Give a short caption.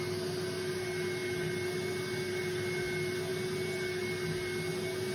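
Vacuum motor of a portable hot-water carpet extraction machine running steadily with a constant whine.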